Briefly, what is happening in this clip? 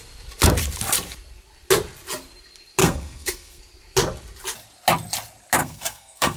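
Long wooden pestle pounding steamed sticky rice in a hollowed-log wooden mortar.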